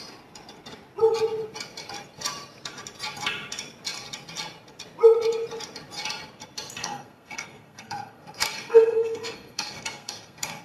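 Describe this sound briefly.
Small metallic clicks and clinks of bolts and nuts being handled and threaded while a guide fence is fastened to a gem cutting machine's sheet-metal table.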